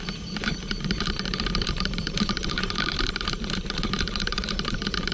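Bicycle on a bumpy dirt track, rattling and clicking rapidly and unevenly from about half a second in, over a steady low rumble of the ride.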